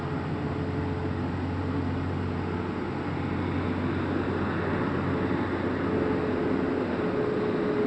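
Steady hum of a small motor, with a whine that grows stronger in the second half.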